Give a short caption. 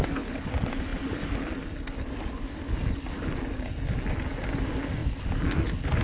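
Mountain bike rolling fast down a dirt trail: tyres running over the dirt and the bike rattling, with heavy wind rumble on the camera microphone. Sharp knocks and clatters come through several times as the bike hits bumps and roots.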